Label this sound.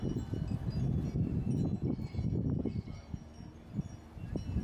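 wind chime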